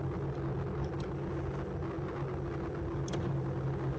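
A steady, loud mechanical drone with a low hum, and a couple of faint clicks.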